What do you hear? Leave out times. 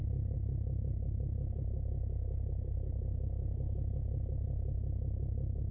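2013 Nissan 370Z's 3.7-litre V6 heard at the tailpipe through a Motordyne cat-back exhaust, running steadily with a deep, low exhaust note that holds level throughout.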